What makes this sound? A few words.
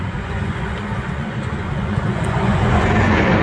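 vehicle engine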